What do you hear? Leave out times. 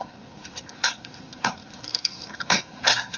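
Paper instruction sheets and a booklet being handled and leafed through.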